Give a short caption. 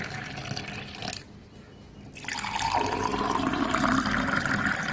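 Lemon juice poured in a stream into a glass tumbler.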